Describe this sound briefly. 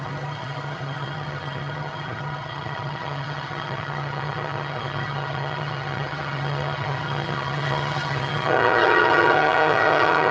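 Approaching freight train's EMD diesel locomotives, their low engine drone growing steadily louder. The locomotive air horn sounds a chord in three blasts.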